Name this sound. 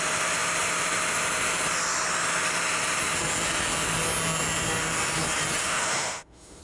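angle grinder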